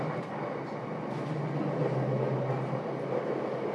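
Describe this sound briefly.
Running noise heard inside a JR East E233-7000 series Saikyo Line motor car (MoHa E233-7221) travelling between stations: a steady rumble of wheels and running gear with a low motor hum.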